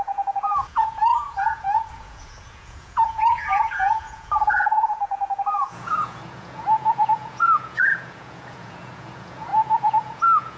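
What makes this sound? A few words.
babbler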